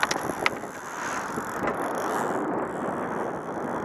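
Wind buffeting the microphone, a steady rushing noise, with a few sharp clicks in the first second.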